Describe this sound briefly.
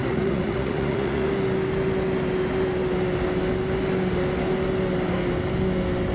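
A Krone BigX forage harvester chopping grass while a Fendt Vario tractor and trailer run alongside, making a steady, loud machinery drone.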